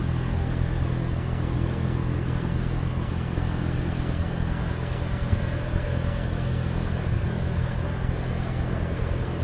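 A moving vehicle's engine running at a steady drone, with continuous road and wind noise, heard from on board.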